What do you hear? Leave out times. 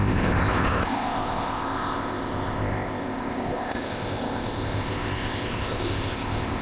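Steady road and car noise.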